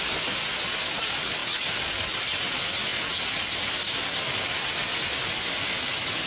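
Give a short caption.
Water spraying from a black irrigation pipe outlet onto grass and soil, a steady splashing hiss like light rain.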